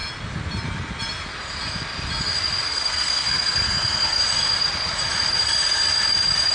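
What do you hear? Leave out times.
Vintage M131.1 railcar approaching along the track, its engine and running gear rumbling and growing louder.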